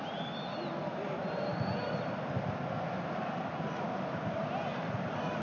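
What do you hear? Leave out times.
Pitch-side sound of a football match in an empty stadium: distant players' shouts and calls over a steady hum, with no crowd noise.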